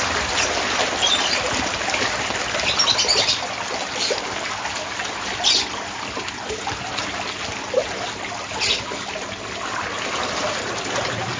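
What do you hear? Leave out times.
A dense mass of catfish churning at the surface of a crowded tarpaulin pond.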